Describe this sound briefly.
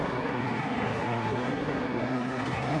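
Compact tractor engine running steadily under load, driving a Baumalight 1P24 PTO stump grinder whose cutting wheel chews through mimosa stumps.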